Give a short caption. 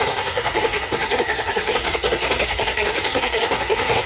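LMS Royal Scot class 4-6-0 No. 46115 'Scots Guardsman', a three-cylinder steam locomotive, approaching with steady rhythmic exhaust beats that grow steadily louder as it nears.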